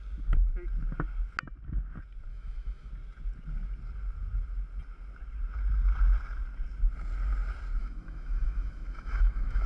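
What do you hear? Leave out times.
Wind buffeting the microphone and skis hissing and scraping over packed, groomed snow during a downhill run.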